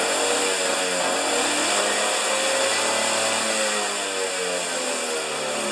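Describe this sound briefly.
Husqvarna two-stroke snow thrower engine starting on choke.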